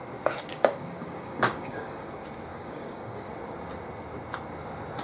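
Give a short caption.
A spoon dolloping mashed potato into a glass casserole dish: faint, scattered taps and clicks of the spoon against the glass.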